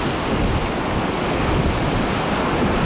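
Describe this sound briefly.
Rushing river whitewater splashing steadily around a wildwater racing kayak running down rapids, with wind rumbling on the microphone.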